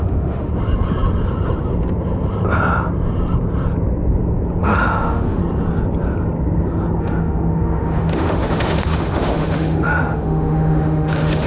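Steady wind and water noise around a kayak, with two short breathy gasps from the angler as he fights a hooked tautog. Late on, bursts of splashing as the fish is brought up to the surface beside the hull.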